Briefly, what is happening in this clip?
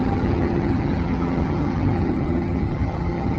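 2010 JCB 3CX backhoe loader's diesel engine running while the machine drives and maneuvers.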